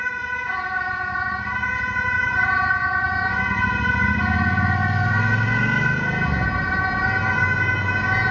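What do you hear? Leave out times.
Ambulance two-tone sirens from two ambulances, high and low notes alternating and overlapping.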